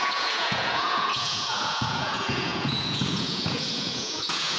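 Basketball dribbled and bounced on a wooden gym court during play, a few sharp bounces standing out over the echoing noise of players' and onlookers' voices in a large hall.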